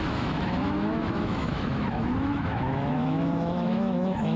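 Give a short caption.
Drift car engines revving up and down over and over under hard throttle, with tyres squealing and skidding through the slides.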